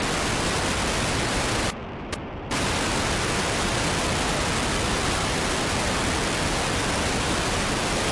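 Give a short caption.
Steady FM receiver hiss from an RTL-SDR tuned to BlueWalker-3's 437.5 MHz downlink.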